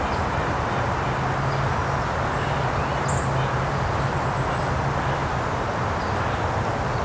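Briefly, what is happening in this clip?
Steady outdoor background hiss with a low hum underneath and a few faint ticks.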